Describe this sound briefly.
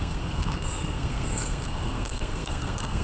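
Crow foraging on gravel: scattered sharp clicks and taps as its bill pecks at peanuts and mealworms among the stones and its feet shift on the gravel, at irregular intervals. A steady outdoor hiss lies under it, with faint high chirps.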